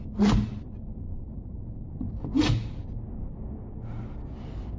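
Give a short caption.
Kitchen knife cutting through a firm yellow fruit and knocking down onto a wooden chopping board.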